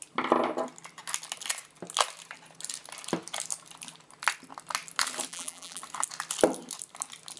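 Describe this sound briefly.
A laptop battery pack's plastic shell and 18650 cells being pried apart with a screwdriver: a run of clicks, cracks and crinkling.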